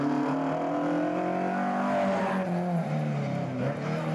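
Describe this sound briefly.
Rally car engine revving hard through a corner. The pitch dips and rises with lifts and gear changes.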